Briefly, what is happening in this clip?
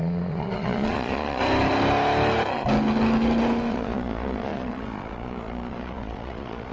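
Lamborghini Urus's twin-turbo V8 through an IPE full exhaust system with electric valves, heard at the tailpipe while driving.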